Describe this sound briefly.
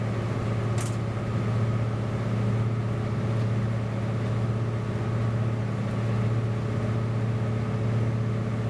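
Inside a 2009 New Flyer D40LFR transit bus cruising at a steady speed: the Cummins ISL straight-six diesel and its exhaust give a loud, bassy, steady drone, with no change in pitch.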